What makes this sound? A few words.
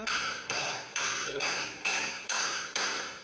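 hammer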